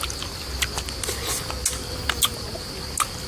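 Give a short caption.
A man biting and chewing grilled crocodile meat close to the microphone, with many sharp wet smacking clicks and a few louder, longer bites. A steady high insect buzz runs underneath.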